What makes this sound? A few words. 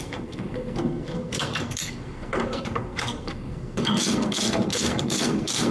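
ratchet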